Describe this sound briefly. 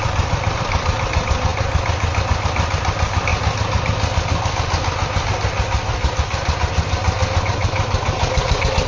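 Single-cylinder diesel engine of a two-wheeled power tiller pulling a loaded trolley, running steadily with a rapid, even beat.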